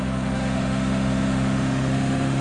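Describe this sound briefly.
Eggenfellner E6 Subaru-based six-cylinder aircraft engine on a static full-power run-up, turning a four-blade composite propeller.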